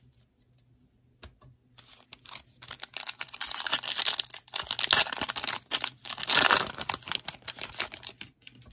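Foil wrapper of a Panini Prizm trading-card pack being torn open and crinkled by hand: a dense crackling rustle that starts about two seconds in, swells twice, and fades near the end.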